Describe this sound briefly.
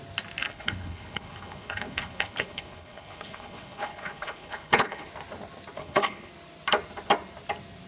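Metal and plastic parts of a mower's front drive being handled and fitted by hand: irregular clicks, knocks and rattles of a pin, clip, axle and toothed drive wheel.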